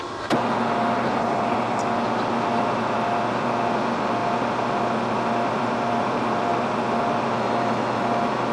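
Metal lathe switched on with a sharp click about half a second in, then running steadily: a motor hum with a higher whine that pulses about twice a second.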